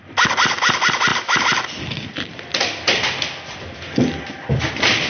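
Airsoft gun firing a rapid full-auto burst, a fast mechanical rattle starting about half a second in, followed by shorter bursts and knocks.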